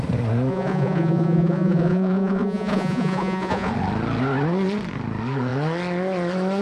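Rally cars' 1.6-litre turbocharged four-cylinder engines running hard past the spectator, the engine note climbing and then dropping several times as they change gear, with tyres skidding. The sound changes suddenly near the end.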